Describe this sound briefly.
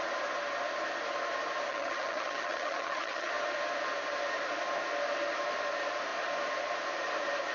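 Horizontal boring mill running.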